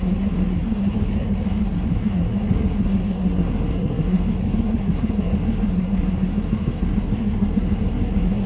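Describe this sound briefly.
Flatbed truck's engine running steadily, heard from inside the cab while the truck reverses to a round bale.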